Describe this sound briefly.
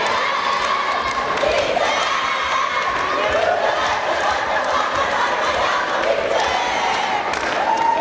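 A group of teenage girls cheering and shouting together in high voices, loud and unbroken, in the celebration of a championship win.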